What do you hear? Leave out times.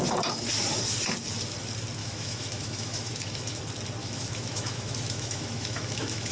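Eggs frying in a steel wok over a gas wok burner, a metal ladle clinking and scraping against the pan, over a steady low hum. Sharp clicks are scattered throughout.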